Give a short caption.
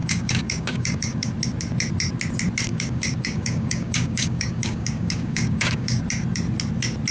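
Sprue cutters snipping plastic model parts off their sprues.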